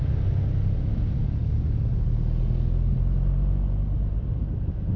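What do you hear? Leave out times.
Motorcycle running at a steady speed on the road: a low, steady rumble of engine and road noise.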